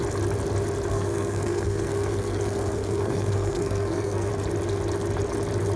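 Steady low mechanical hum with an even hiss behind it, unchanging throughout.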